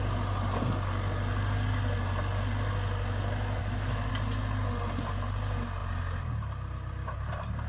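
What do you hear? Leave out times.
Diesel engine of a Case 580 Super K backhoe loader running hard as the front bucket shoves through brush, its note shifting with the load.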